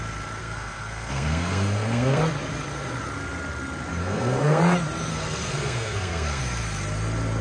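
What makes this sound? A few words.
motorcycle engine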